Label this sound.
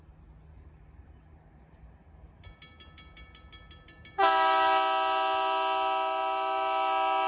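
train horn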